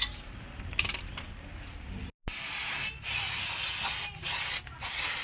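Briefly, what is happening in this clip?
Aerosol brake cleaner sprayed onto a drum brake assembly in about six short hissing bursts. Before the spraying there are a few light metallic clicks.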